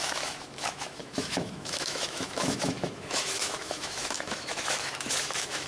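Banana leaves rustling and crinkling as they are folded over and pressed down by hand: an uneven run of soft crackles, busiest around the middle.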